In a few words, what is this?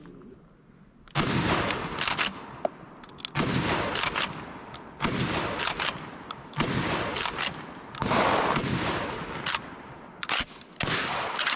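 shotgun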